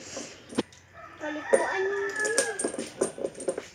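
Water splashing from a plastic dipper poured over a dog's coat, with a few clicks, then a dog whining in a long, wavering, pitched call lasting about two and a half seconds.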